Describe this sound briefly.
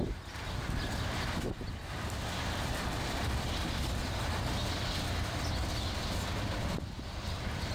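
CSX freight train passing close by: a steady low rumble and rattle of freight cars rolling over the rails, with wind buffeting the microphone.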